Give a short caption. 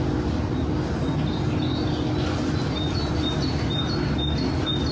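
Small birds chirping, short high calls repeated over a steady low background hum, from a bird video played for cats.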